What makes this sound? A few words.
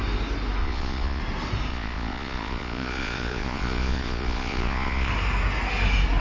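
traffic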